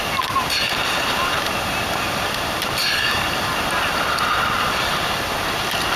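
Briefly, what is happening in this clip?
Seawater lapping and sloshing close to the microphone, which is held just above the surface, over a steady hiss of wind and small waves. A few sharp splashes come through.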